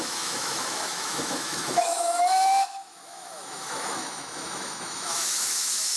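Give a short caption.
Steam locomotive hissing steadily with escaping steam.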